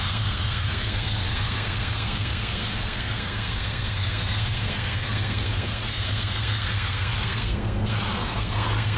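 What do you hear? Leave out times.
Automotive paint spray gun hissing steadily as it sprays paint.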